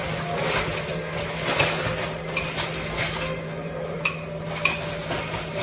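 Metal fork scraping and clinking against a glass mixing bowl while beaten eggs are poured into a frying pan, with a few sharp clinks that ring briefly. A steady low hum runs underneath.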